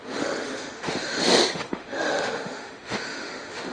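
A man breathing hard and noisily close to the microphone while climbing on foot, about four breaths a second or so apart, the one about a second and a half in the loudest.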